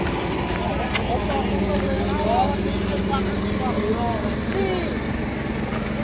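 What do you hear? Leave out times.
Crane truck's engine idling steadily, with faint voices of people talking over it.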